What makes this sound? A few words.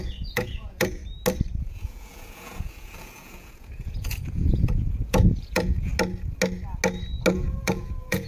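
adze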